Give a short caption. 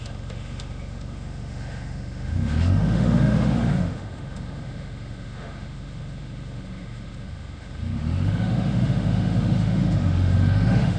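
Mitsubishi Triton ute's engine revving in repeated surges as it climbs over sand mounds.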